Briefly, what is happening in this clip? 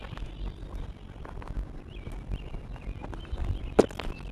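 Birds chirping and chattering almost without a break, over a faint low rumble.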